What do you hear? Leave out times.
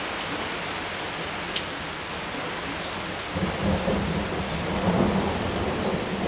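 Steady rain falling.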